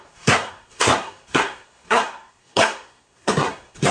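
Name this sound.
mortar hoe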